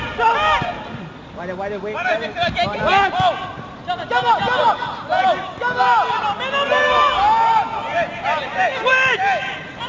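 Indistinct talking from several people's voices, overlapping and continuing without a break, over faint outdoor background noise.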